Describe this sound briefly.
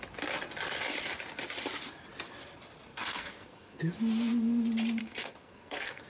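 Packaging crinkling and rustling in short bursts as it is handled.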